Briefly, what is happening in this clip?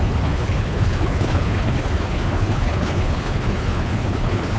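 Large ro-ro ferry moving close by: a steady low rumble with water rushing and churning along the hull from its bow wave, and wind buffeting the microphone. The mix changes abruptly a few times.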